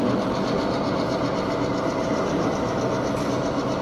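Model diesel locomotive running on a layout's track: a steady hum with a fast, even ticking.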